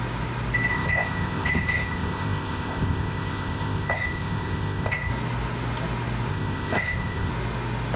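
Over-the-range microwave keypad beeping as its buttons are pressed to set the kitchen timer: about ten short high beeps at uneven intervals, over a low steady hum.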